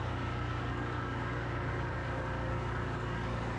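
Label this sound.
engine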